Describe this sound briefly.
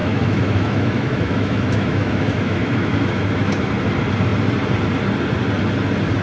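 Mapo tofu sauce sizzling and bubbling steadily in a wok as cornstarch slurry is stirred in.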